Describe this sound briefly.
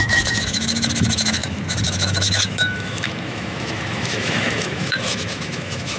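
Quick repeated rasping strokes of a scraper on the flange of a steel differential cover, scraping off old RTV gasket sealant.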